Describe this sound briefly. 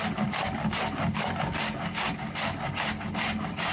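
Peeled kochu (taro) root being grated on a flat perforated metal hand grater.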